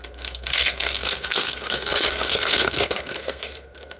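Foil wrapper of a Panini Prizm football card pack crinkling and tearing as it is ripped open by hand, the crackle dying away near the end.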